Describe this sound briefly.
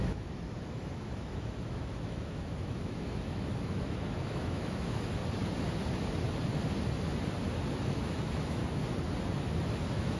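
A creek rushing over rocks at a small waterfall.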